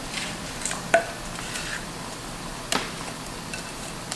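Silicone spatula scraping mashed banana out of a glass bowl into a stainless steel mixing bowl: faint scraping with a few soft knocks, the clearest about a second in and about three seconds in.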